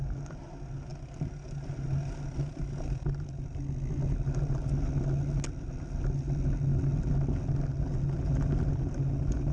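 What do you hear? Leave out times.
Mountain bike rolling fast down a dirt and gravel trail: a steady rumble of knobby tyres on the ground and wind buffeting the microphone, with the bike rattling and a couple of sharp knocks.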